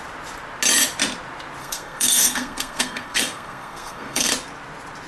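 Clutch friction discs and steel plates being stacked into the third clutch drum of a Honda A4RA automatic transaxle: a string of about seven light metal-on-metal clinks, some ringing briefly, then nothing for the last second and a half.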